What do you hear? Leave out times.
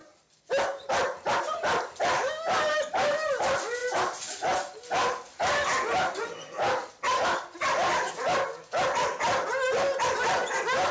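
Several German shepherd dogs barking rapidly and repeatedly.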